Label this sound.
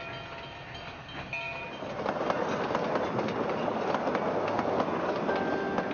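train horn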